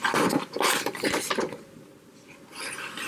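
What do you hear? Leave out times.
Scissors snipping through pink paper along a traced outline.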